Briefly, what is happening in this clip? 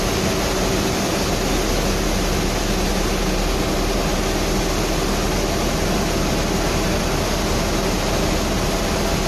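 Cabin noise inside a 2014 Gillig 35-foot hybrid trolley-replica bus under way: a steady low drone from the drivetrain with an even hiss of road and air noise.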